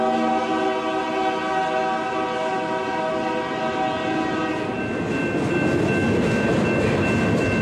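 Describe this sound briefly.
Freight locomotive's air horn sounding several long blasts for the grade crossing, over the steady ringing of the crossing-signal bell.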